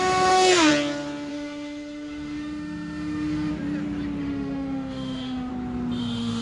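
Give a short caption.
Kawasaki Z900 inline-four with an aftermarket full-system exhaust passing by at speed.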